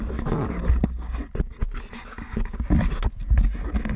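Handling noise on a handheld camera's microphone as it is carried through brush: irregular rubbing, scraping and knocking over a rough low rumble, with leaves and stems brushing past.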